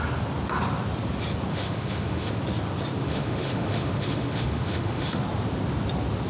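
Flat-blade screwdriver unscrewing the brush cap on an Ingersoll Rand ES60P electric screwdriver's housing: a few sharp clicks as the blade seats in the cap, then a regular run of faint small ticks, about three a second, as the cap is turned out.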